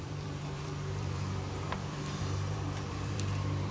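A steady low mechanical hum, like a running motor or engine, with a couple of faint clicks about two seconds in and again near three and a half seconds.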